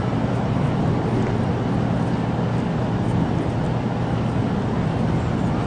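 Steady low rumble of outdoor background noise, with a few faint, short high ticks scattered through it.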